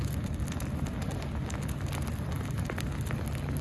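Pajeon batter frying in oil on a cast-iron griddle: a steady sizzle with scattered small pops.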